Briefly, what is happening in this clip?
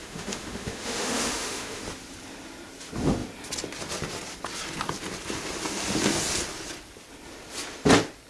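A nylon hiking backpack and its packed gear being handled and rummaged through: fabric rustling and scrunching, with several dull knocks and thumps as items shift against each other.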